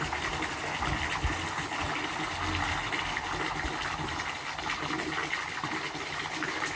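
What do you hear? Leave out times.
Small garden-pond fountain jet splashing steadily back into the pond, a continuous trickling splash.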